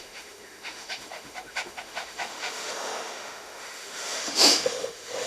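Pomeranian panting quickly, about four or five short breaths a second. About three-quarters of the way through comes a brief, louder burst of noise, and near the end a baby's voice.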